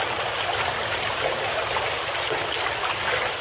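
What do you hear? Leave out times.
Steady running water of a babbling stream, with fine trickling and splashing and no change in level. This is a recorded nature-sound track used as the cover sound of a subliminal audio program.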